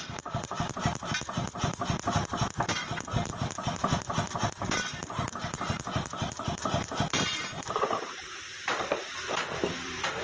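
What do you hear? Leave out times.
50 kg mechanical power hammer running with rapid, steady metallic blows, driving a chisel to score notches across a flat steel bar.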